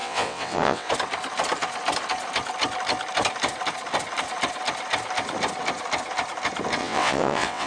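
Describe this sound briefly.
A small fishing boat's engine idling with a rapid, steady knock, with a few louder rushes of noise over it.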